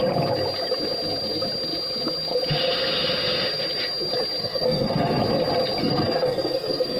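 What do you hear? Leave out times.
A scuba diver breathing through a regulator underwater: a hiss on each inhale.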